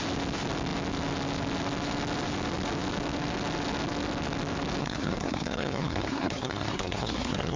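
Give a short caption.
Electric motor and propeller of an FPV model aircraft running steadily over a constant hiss.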